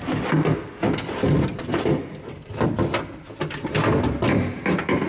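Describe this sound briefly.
Irregular clunks and rattles of a power window regulator and motor assembly, its cables and brackets knocking against the car door's sheet-metal inner panel as it is unclipped and worked out by hand.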